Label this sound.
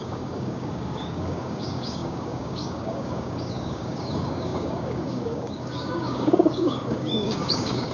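pigeon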